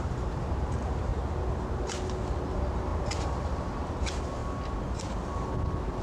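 Knife blade shaving a wooden peg, a crisp click as each cut comes through, about one a second, as the peg's tip is tapered to a secondary bevel.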